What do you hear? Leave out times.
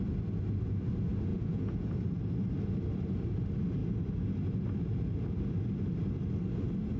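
Cabin noise inside a Boeing 737-800 on final approach: a steady low rush of airflow and engine noise.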